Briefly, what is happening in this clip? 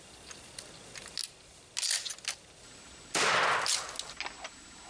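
Remington 870 12-gauge pump shotgun being loaded by hand: a run of separate sharp clicks and clacks as shells are pushed into the magazine and the gun is handled.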